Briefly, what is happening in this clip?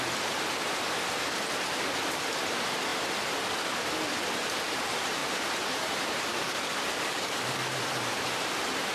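Steady rain falling on forest foliage: an even, continuous hiss of drops with no let-up.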